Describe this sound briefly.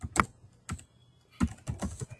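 Computer keyboard typing in several short bursts of keystrokes with pauses between, as a file name is typed in.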